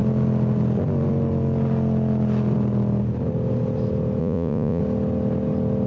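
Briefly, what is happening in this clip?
Yamaha R7's parallel-twin engine through a Toce full-system exhaust while riding.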